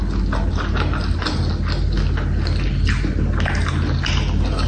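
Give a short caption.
A person chewing and biting a mouthful of grilled rice with baby squid and petai beans: many small, irregular wet clicks, over a steady low hum.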